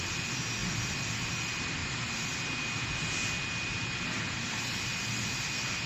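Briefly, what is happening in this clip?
Plastic injection moulding machine running while moulding rectangular container lids: a steady mechanical hum and hiss with a constant high whine, and a few faint knocks as it cycles.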